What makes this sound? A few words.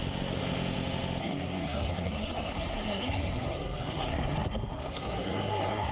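scooter engine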